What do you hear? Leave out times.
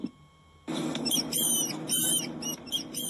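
Rodent squeaking.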